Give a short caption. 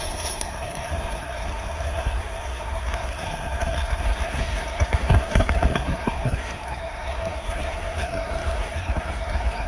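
Steady hum of an electric spit rotisserie motor turning a chicken.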